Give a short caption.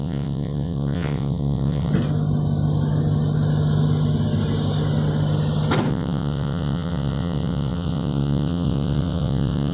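Diesel engine of a Komatsu hydraulic excavator running steadily under load while it digs and swings.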